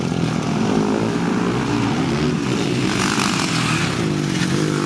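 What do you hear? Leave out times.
Several motocross bikes racing on a dirt track, their engines revving up and down continuously with the pitch rising and falling.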